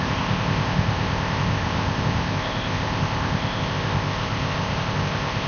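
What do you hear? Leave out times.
An engine running steadily, a low drone with a constant hum, and faint clicks now and then.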